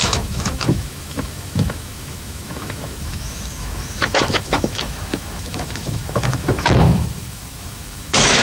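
A car door shuts with a single heavy thunk. About a second and a half later the car's side window shatters in a loud crash of breaking glass lasting just over a second. Before that come a few light clicks and knocks.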